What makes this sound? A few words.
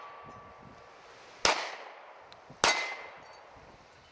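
pistol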